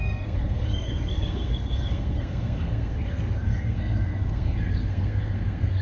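Steady low rumble of wind buffeting the microphone, with birds chirping and whistling faintly throughout in short, thin calls, some rising in pitch.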